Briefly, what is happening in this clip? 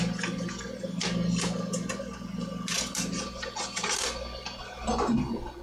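Small objects being handled on a cluttered workbench: scattered light clicks and taps.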